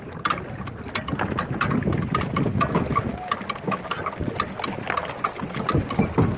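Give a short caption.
A pedal boat being pedalled on a lake: its pedal drive gives a steady run of rapid small clicks over the noise of wind and churning water, with heavier swells of sound now and then.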